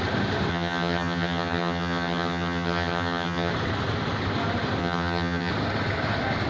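Heavy mobile crane's diesel engine running steadily, an even unbroken drone with a low hum beneath it.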